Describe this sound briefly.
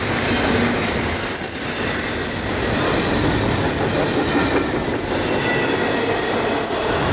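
Double-stack intermodal container freight train passing close by: steel wheels running loudly on the rails with high-pitched wheel squeal and some clickety-clack over the rail joints.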